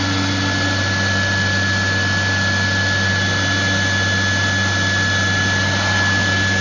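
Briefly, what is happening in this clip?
CNC router spindle running and its bit cutting through a plywood sheet, a steady machine whine over a constant low hum.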